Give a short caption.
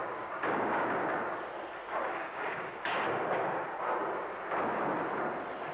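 Rotative steam beam engine by James Watt & Co. running at about 11 strokes a minute.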